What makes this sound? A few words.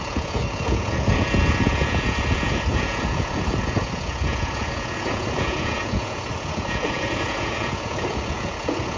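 garbage truck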